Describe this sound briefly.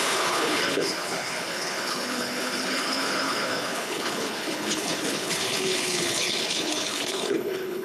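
Model railway trains running: the small electric motor of a locomotive whirring with a wavering hum as its speed changes, and the wheels rattling along the track with sharp single clicks over rail joints and points.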